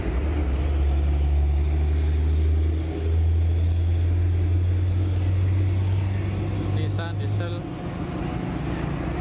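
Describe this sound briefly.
Heavy diesel trucks going by close at low speed in road traffic, engines running under a steady rumble of traffic.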